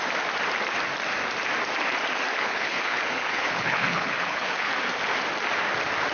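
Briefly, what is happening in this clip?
Audience applauding steadily at the close of a concert, sustained without a break.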